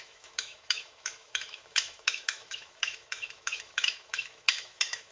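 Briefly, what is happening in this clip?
Wooden spoon scraping and stirring thick tomato and chilli sauce in a nonstick pan, in irregular strokes with a few knocks against the pan.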